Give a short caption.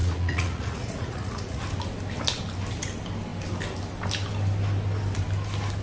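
Eating by hand: scattered short wet clicks and smacks from chewing and from fingers working somay and rice in a glass bowl. A steady low hum runs underneath.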